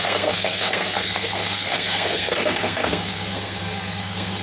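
Sauce sizzling in a frying pan as it is stirred, with scrapes and a couple of sharp clicks of the utensil on the pan about two and a half seconds in, over a steady low mechanical hum.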